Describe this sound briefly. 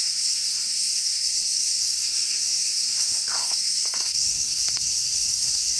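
Loud, steady, high-pitched chorus of insects that runs on without a break.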